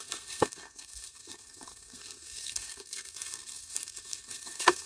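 Crinkling plastic snack packet as sev (crunchy fried gram-flour noodles) is shaken and poured into a 5-litre plastic bottle, with scattered crackles and a sharp knock about four and a half seconds in.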